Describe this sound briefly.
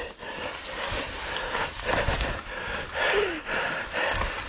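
Mountain bike rolling over a rough, hard-dried mud track.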